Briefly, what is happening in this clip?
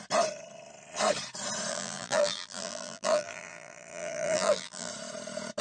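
A large dog barking and growling aggressively.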